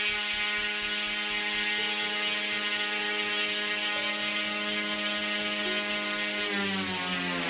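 RC aircraft's electric propulsion motor running at full throttle with a steady whine, its power held under the 1 kW limit by a PI controller so the power limiter does not cut in and stall it. Near the end the pitch starts falling as the motor spins down.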